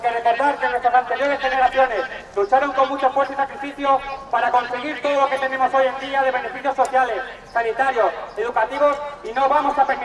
Manifestació Sanitat
Movement against the economic cuts in the health service, afecting what is understood as a service and not as an elit privilege.
Barcelona, Spain, April 2011